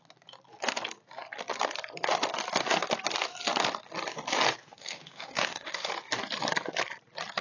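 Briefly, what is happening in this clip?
Plastic snack packet torn open and crinkled, a dense continuous crackle.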